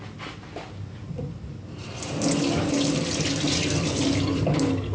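Tap water running into a kitchen sink, starting about two seconds in and running steadily, as the AnySharp knife sharpener is rinsed of the metal filings it has ground from the knives.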